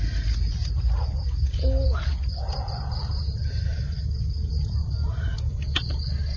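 Steady, high, unbroken chorus of crickets. A few sharp clicks cut through it, the loudest about five and a half seconds in.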